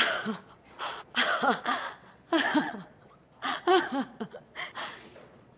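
A woman's tearful laughter and gasping breaths, in short broken bursts.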